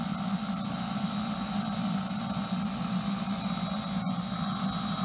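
Homemade steam boiler running under test: a steady, loud low roar with steam rushing out of its open outlet in a continuous hiss.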